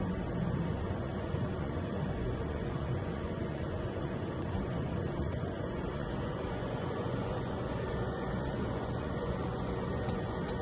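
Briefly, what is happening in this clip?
Cessna 208 Caravan's PT6A turboprop and propeller running steadily, heard from inside the cockpit during the landing rollout and taxi, an even drone with several steady tones.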